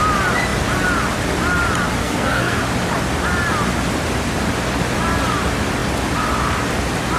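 A bird calling over and over: a long run of short, arched calls, roughly one a second, over steady background noise.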